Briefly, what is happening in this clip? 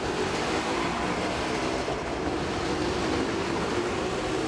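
Harley-Davidson motorcycle riding round the wooden wall of a Wall of Death drome, its engine revving.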